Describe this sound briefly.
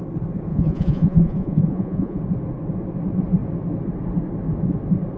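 Car driving, a steady low rumble of engine and road noise.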